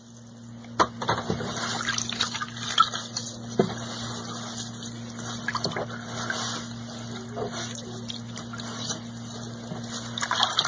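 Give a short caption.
Foam sponges soaked in pine-cleaner solution being squeezed and kneaded under water: irregular wet squelches, gurgles and splashes, with water dripping back into the tub.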